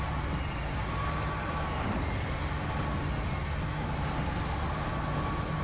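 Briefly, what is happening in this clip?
John Deere 8430 tractor's six-cylinder turbodiesel engine running steadily as the tractor drives along a dirt track.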